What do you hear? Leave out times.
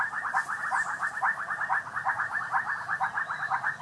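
A steady, dense chorus of fast trilling calls from many small animals, with faint short chirps now and then above it.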